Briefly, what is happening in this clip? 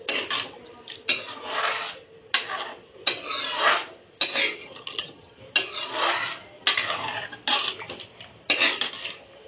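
A steel spoon stirs and scrapes around a metal kadai holding a thin, watery curry of dried greens, in a long run of irregular scraping and clinking strokes.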